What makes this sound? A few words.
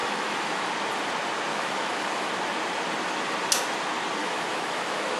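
furnace blower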